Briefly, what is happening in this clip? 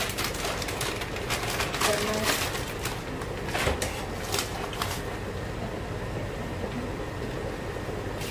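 Plastic packaging of pre-cooked mussels crinkling and rustling as it is handled and opened, in irregular clicks and crackles, over a steady background hiss.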